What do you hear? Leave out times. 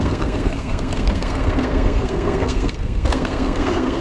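2019 Giant Trance 3 mountain bike rolling fast down a dirt trail: continuous tyre noise on dirt with a low rumble and a steady hum, sharp knocks and rattles from the bike over bumps, and a few short breaks in the noise.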